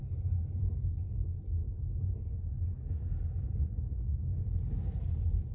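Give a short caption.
Steady low rumble of a car on the move, road and engine noise heard from the car, with a few brief swishes.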